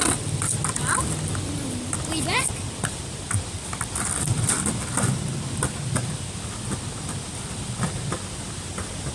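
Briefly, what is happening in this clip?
Skateboard wheels rumbling and clicking over pavement as the board rolls away and fades.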